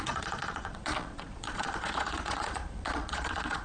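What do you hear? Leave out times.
Fast, continuous typing on a Penna retro mechanical keyboard with brown switches and chrome keycaps: a steady stream of keystroke clacks.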